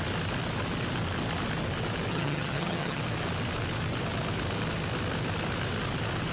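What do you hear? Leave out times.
Boeing B-29 Superfortress's four Wright R-3350 eighteen-cylinder radial engines running at taxi power, propellers turning, as the bomber taxis. A steady, deep drone that holds without change in pitch or level.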